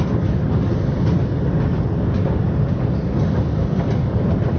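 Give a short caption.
Escalator running under a rider going down: a steady low rumble with scattered light clicks from the moving steps.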